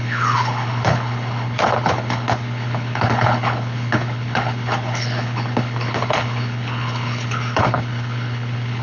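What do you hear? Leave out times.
Hands handling small objects on a workbench: irregular clicks and light knocks, a few of them sharper, over a steady low hum.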